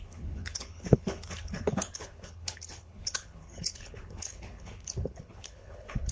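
Children chewing and tearing pieces of a pan-fried saag paratha: irregular small crunches and clicks of eating and bread being pulled apart.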